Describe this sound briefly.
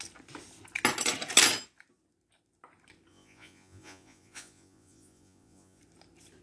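A child eating: chewing, with metal chopsticks and dishes clinking and several sharp clinks and knocks.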